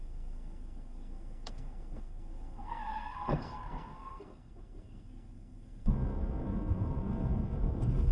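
Tyres squeal briefly about three seconds in, followed by a short crash as two cars collide. From about six seconds in, a much louder stretch of car engine and tyre noise follows as a car slides sideways across the road.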